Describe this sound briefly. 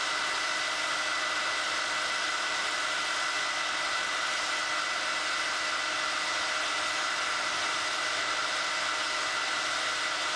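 A machine running steadily: a constant mechanical drone with a few fixed hum tones, unchanging throughout.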